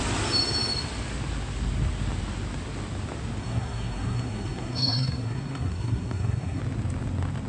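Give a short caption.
A car drives past on wet asphalt.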